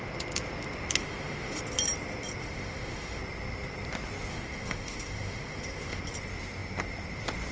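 Light metallic jingling and clicking, loudest in a short cluster about two seconds in, with scattered softer clicks before and after. A faint steady high trill of crickets runs underneath.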